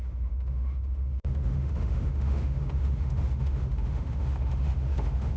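Volkswagen Kombi van's engine running steadily in a low gear over a dirt road, a deep hum with road and body noise heard inside the cab. The sound drops out for an instant a little under one and a half seconds in.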